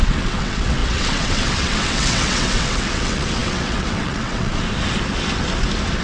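Steady wind on the microphone with small waves washing onto a sandy beach.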